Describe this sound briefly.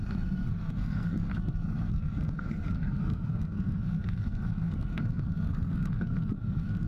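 Ride noise of a mountain bike on a dirt trail, picked up by a camera mounted on the bike: a steady low rumble from the tyres and frame, with many small knocks and rattles over the ground.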